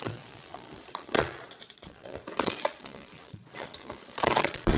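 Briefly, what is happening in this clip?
Packing tape being slit with a blade and a cardboard box being opened, with scrapes, tape rips and sharp knocks of cardboard.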